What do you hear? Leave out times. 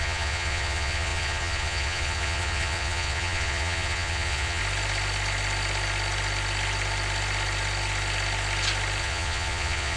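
Kubota compact tractor's diesel engine running at a steady idle while the front loader holds a snow plow.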